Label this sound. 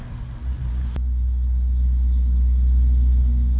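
rumble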